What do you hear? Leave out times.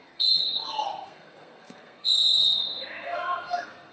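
Voices shouting in a large echoing sports hall, with about six short, shrill, steady high-pitched squeals cutting through at intervals.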